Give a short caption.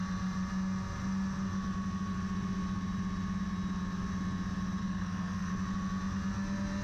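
Snowmobile engine running steadily while riding along the trail.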